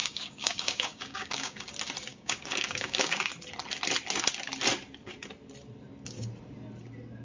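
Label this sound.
paper rustling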